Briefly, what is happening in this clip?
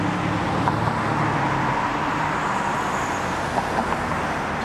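City street traffic.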